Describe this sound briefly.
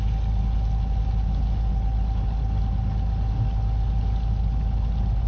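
A 40-year-old trawler's inboard engine running steadily under way, a loud deep drone.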